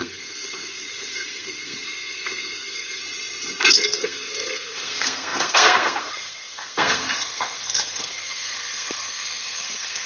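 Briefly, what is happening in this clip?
Steel utensils clinking and scraping in a steel pot of fish curry: a cup and a spoon stirring and knocking against the pot, which rings after each knock.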